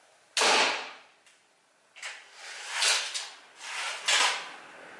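Mark 3 slingshot rifle firing about half a second in: a sharp snap that dies away over about half a second. A few shorter sharp clacks follow between about two and four and a half seconds in.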